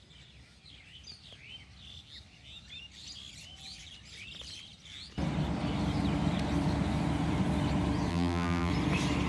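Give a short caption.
Many small birds chirping and twittering, with a few sharp knocks.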